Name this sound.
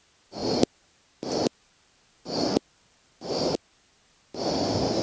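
camera microphone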